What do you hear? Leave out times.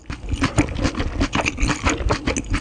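Close-miked chewing of a mouthful of braised kimchi and rice, with wet mouth sounds and quick clicky crackles.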